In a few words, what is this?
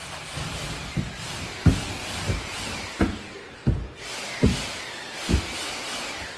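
footsteps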